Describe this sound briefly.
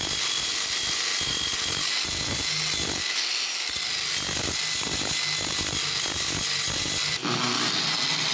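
Electric angle grinder running with a steady high whine while its abrasive disc grinds rust off a steel wrench.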